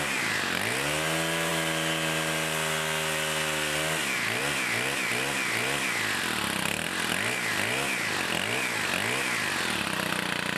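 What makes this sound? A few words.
trimmer engine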